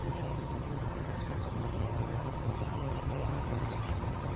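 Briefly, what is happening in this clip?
Sunbirds giving short, high, thin chirps that slide downward, scattered through, over a steady low rumble.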